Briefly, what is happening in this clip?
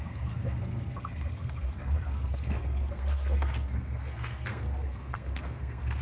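Spring water trickling and running over gravel at the foot of a retaining wall.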